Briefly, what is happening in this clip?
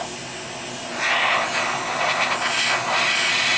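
Hot air rework station blowing onto the motherboard to dry the top coat of freshly applied UV solder mask: a steady blowing hiss that swells louder a couple of times. The repairer puts the blowing noise down to a hole in the board at that spot.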